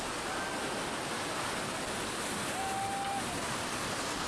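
Steady wash of surf and wind along a beach. About three seconds in comes one short whistled note, held level.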